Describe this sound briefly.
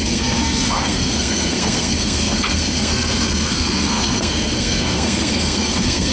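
Close-miked eating of mashed potatoes: steady wet mouth and chewing noise, with a few faint clicks of a metal spoon against a plastic tub.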